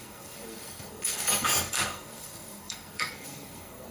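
Metal door lever-handle parts being handled and adjusted: a click, a scraping rattle a little over a second in, then two sharp clicks near the end.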